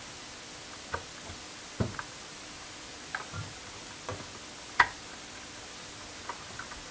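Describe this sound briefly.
Plastic keys and springs of a MIDI keyboard being unclipped from the key bed by hand.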